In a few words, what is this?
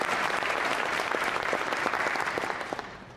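applause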